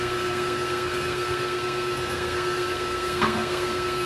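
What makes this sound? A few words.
hum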